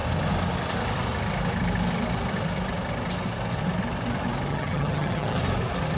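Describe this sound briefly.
Steady low rumble of slow, congested city traffic heard from inside a vehicle's cabin, engines idling and crawling, with indistinct voices in the background.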